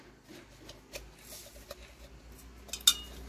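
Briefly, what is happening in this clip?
Stainless-steel mixer jar and blade assembly being handled and turned by hand to check that the newly fitted bush lets the shaft move freely, with a few light metal clinks and knocks and some rubbing; the shaft turns slightly tight.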